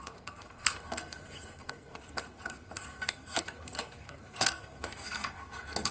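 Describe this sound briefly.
Hard plastic parts of a Takara Masterpiece MP-25 Tracks Transformers figure clicking, tapping and rattling as they are handled and fitted during transformation: many small irregular clicks.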